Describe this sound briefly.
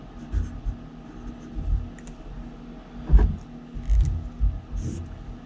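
Marker pen writing on paper, faint scratching and squeaking strokes.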